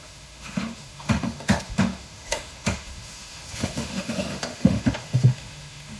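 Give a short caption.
Breaded cutlets frying in a pot of hot oil, with a steady sizzle.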